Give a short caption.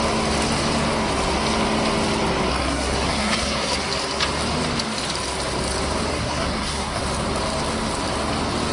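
Diesel engine of a loaded goods truck running as the truck drives slowly across a bumpy harvested field. Its pitch rises and falls with the throttle.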